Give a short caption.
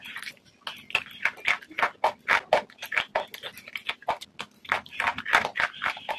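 Close-miked mouth crunching: a person biting into and chewing crunchy food.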